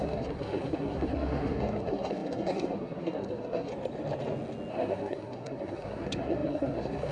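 Armoured military patrol vehicle driving fast over rough ground, heard from its open gun turret: a steady engine and road rumble with a few sharp knocks and rattles of loose gear.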